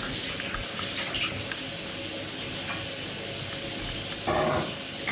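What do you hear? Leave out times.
Water running steadily from a tap.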